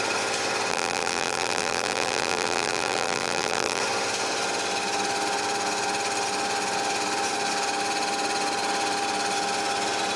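Vertical milling machine side-milling the edge of a plate with an end mill under power feed: a steady cutting noise with several held tones over the spindle's run.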